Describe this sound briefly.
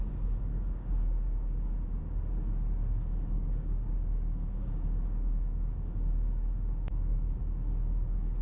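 BMW X3 F25 2.0d's four-cylinder diesel engine and tyre noise heard inside the cabin while driving steadily through town, a constant low drone.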